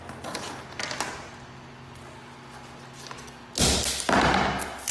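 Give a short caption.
Wooden carpet tack strip being set down and knocked against a hardwood floor: a few light taps.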